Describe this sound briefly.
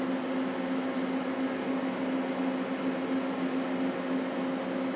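Steady hum and whir of a powered-up Daewoo Puma 240 CNC turning center at its open electrical cabinet: a constant low hum with a fainter higher hum above it over an even rush of air.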